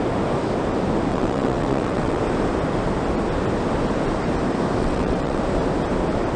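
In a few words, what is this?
surf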